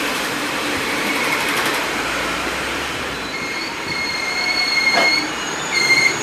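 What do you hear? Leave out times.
SBB double-deck passenger train rolling slowly along the platform with a steady rumble of wheels on rail.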